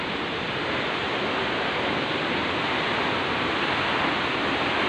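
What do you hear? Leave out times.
Steady rushing of a waterfall: an even, unbroken wash of noise.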